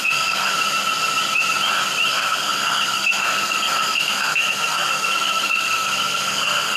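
Night-time chorus of calling insects and frogs: a steady high trilling with short chirps repeating a little more than once a second.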